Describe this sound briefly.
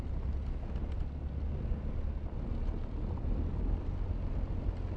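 BMW R1200GS flat-twin engine running steadily under way on a gravel road, a low, even engine note with wind noise on the microphone and tyres on loose dirt.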